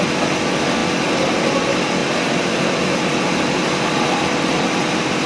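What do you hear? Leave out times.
Steady background hum and hiss, even throughout, with faint voices.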